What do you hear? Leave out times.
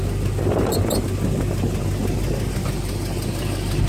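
Engine of a 1954 Mercury hardtop idling with a steady low hum.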